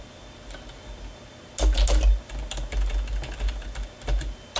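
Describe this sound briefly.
Typing on a computer keyboard.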